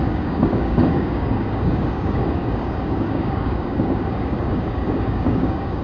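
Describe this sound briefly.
Electric commuter train running at speed, heard from inside its front car as it enters and runs through a tunnel: a steady low rumble.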